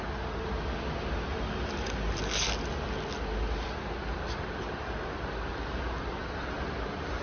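Steady low rumble and hiss of background noise, with a brief rustle about two and a half seconds in.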